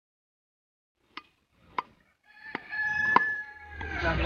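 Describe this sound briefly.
Cleaver chopping beef on a wooden log block.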